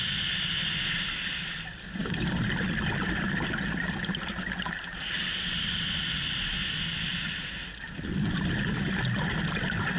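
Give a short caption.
Scuba diver breathing through an open-circuit regulator underwater.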